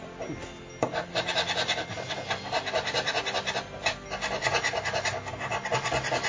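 A scratch-off lottery card being scratched with a round-tipped scratcher on a wooden stick: rapid repeated scraping strokes across the card's coating, starting about a second in.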